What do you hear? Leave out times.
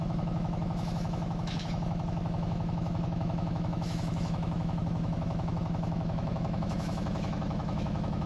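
The block machine's 15.2 kW diesel engine runs steadily, driving the hydraulic unit.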